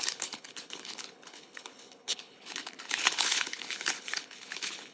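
Small clear plastic zip bags of diamond painting drills crinkling as they are handled and sorted, in uneven rustles that ease off about a second in and pick up again around three seconds in.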